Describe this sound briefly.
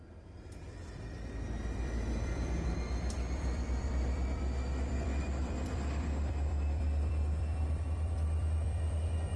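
Diesel locomotive's multi-chime air horn sounding for a grade crossing.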